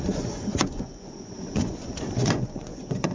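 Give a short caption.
Irregular knocks, thumps and rustles of a just-caught largemouth bass and tackle being handled in a plastic kayak, over a steady high insect drone.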